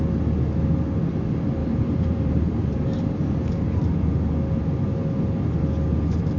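Airbus A320 cabin noise during the climb after take-off: a steady low engine and airflow rumble with a faint constant hum above it.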